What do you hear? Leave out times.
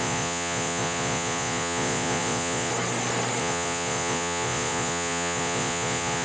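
Atlas lathe running while a hand-fed parting tool cuts off half-inch round steel, loud and rattly with a lot of vibration from the cut. A steady high-pitched whine sits over the machine noise.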